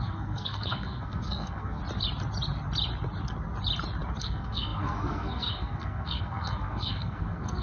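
Small birds chirping: short high calls, two or three a second, over a faint low rumble.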